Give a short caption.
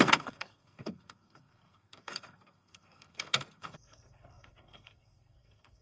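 Bamboo poles knocking and clattering against a bamboo raft.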